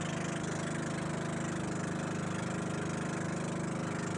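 Outrigger boat's engine running steadily under way, a loud, even drone with fast regular firing pulses.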